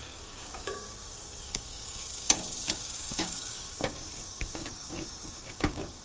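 Scattered sharp clicks and knocks of something being handled and set down, about a dozen over a few seconds, the loudest about two seconds in, over a steady high chirring insect chorus.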